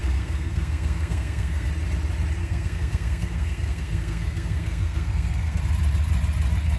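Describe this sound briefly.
Carbureted V8 engine running steadily on an engine run stand, its exhaust going through headers into a pair of open-ended mufflers.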